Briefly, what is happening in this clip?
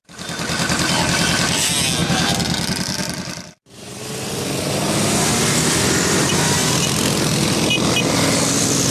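A column of motorcycles and quad bikes riding past, many engines running together with pitches rising and falling as they go by. The sound comes in several edited segments that fade out and back in; in one, about half way through, a single motorcycle with an aftermarket slip-on exhaust runs close up.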